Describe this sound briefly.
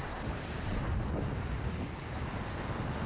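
Sea waves breaking in the surf, with wind noise on the microphone.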